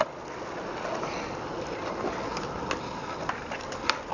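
Skateboard wheels rolling on rough concrete, a steady rolling noise, with a sharp board clack just after the start and another near the end.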